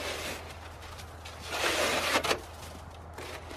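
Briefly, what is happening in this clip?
Snow shovel scraping and pushing snow off the top of a picnic table.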